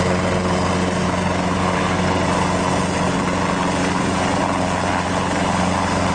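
Large helicopter flying low, its rotors and engines making a loud, steady noise. The sound cuts in abruptly a moment in.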